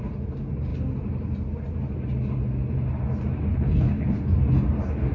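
Intercity train running: a steady low rumble and hum, with light ticks over it, growing a little louder near the end.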